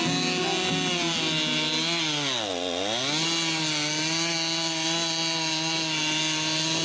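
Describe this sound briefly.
Stihl MS 261 two-stroke chainsaw running at high revs as its bar cuts down through thick lake ice, the pitch dipping briefly a few times.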